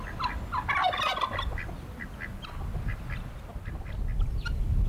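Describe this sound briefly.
A flock of chickens clucking and calling while they feed.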